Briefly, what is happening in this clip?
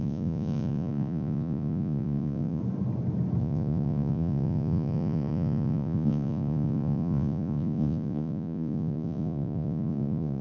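A car driving on city streets: a steady low hum of engine and tyres, with other vehicles swelling past a few times.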